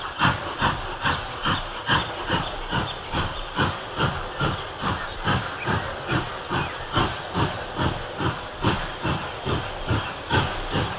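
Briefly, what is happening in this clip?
Ex-LNER B1 class 4-6-0 steam locomotive No. 61341 working a train, its exhaust beating in a steady, even rhythm.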